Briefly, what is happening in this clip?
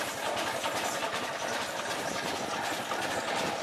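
8-ton Buffalo-Springfield steam roller under way, its steam engine chuffing in quick, even beats over a steady hiss of steam.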